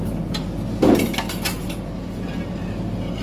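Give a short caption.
Supermarket interior ambience: a steady low hum, like store refrigeration or ventilation, with intermittent rustling and clattering handling noises. These include a couple of sharp clicks and several longer stretches of rustling.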